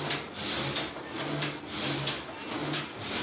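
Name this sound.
frame saw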